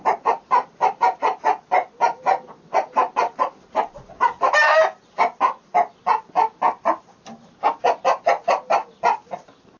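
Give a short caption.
Chickens clucking in a steady run of short clucks.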